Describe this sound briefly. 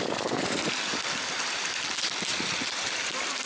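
Steady trickle of running water into a pond.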